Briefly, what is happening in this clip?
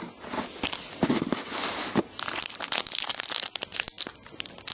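Trading-card box and packs being torn open by hand.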